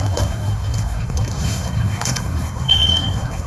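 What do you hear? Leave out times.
American bully dogs chewing raw whole chickens: scattered wet crunches and cracks of bone over a steady low rumble.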